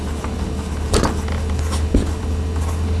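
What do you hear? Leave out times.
Small screwdriver tightening the screws of a plastic screw terminal block onto ferruled wires: faint clicks and short scrapes of metal on plastic, scattered irregularly.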